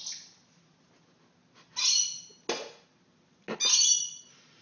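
Dusky lory screeching: three harsh, high-pitched calls, a short one at the start, then loud ones about two and four seconds in, the last the loudest and longest, as the lory asserts itself over the cats at their food. A sharp knock falls between the two loud calls.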